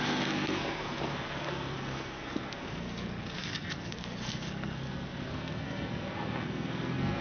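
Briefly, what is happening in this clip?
Ford Bronco engine running at low revs as it crawls up a dirt and rock ledge.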